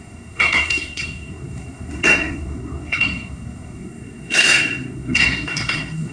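A handful of short clinks and knocks of plates and utensils being handled on a table, the loudest about four and a half seconds in.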